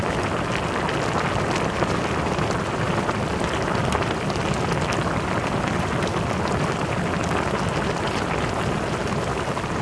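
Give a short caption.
Spicy seafood ramen broth boiling hard in a wide cauldron-lid pan, a steady dense bubbling with many small pops and crackles.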